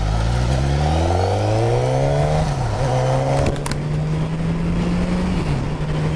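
Motorcycle engine accelerating, its pitch rising steadily, then dipping briefly at an upshift about two and a half seconds in before it runs on at a steady pitch. There is a short click about three and a half seconds in.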